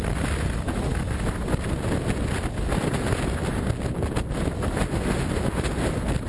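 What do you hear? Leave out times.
Wind rushing over and buffeting a small camera microphone while skiing down a snowy slope: a steady, loud rumbling noise with no clear pattern.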